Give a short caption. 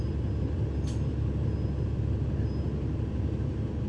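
On-board sound of a 2012 NABI 40-foot transit bus's Cummins ISL9 diesel engine running at a steady pitch, with a few light clicks.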